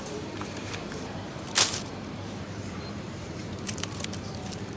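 Steady low hum of a supermarket's refrigerated aisle, with one sharp click about one and a half seconds in and a few lighter clicks near the end.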